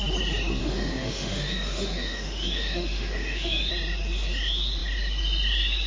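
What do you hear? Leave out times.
Bush ambience of chirping animals.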